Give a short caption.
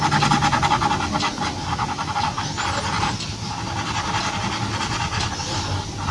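Graphite pencil scratching on drawing paper in quick, repeated shading strokes.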